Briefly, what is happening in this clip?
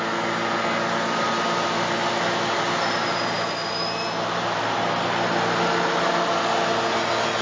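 Soukup Crafter timber-window machining centre running with a steady hum of its motors.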